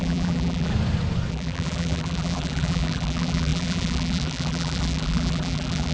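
A running engine, a steady low drone.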